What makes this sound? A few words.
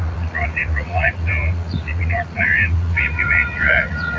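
crossing bell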